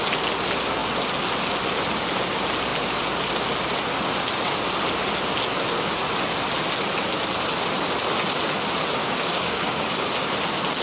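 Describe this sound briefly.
Steady rain: an even hiss with faint ticks of single drops.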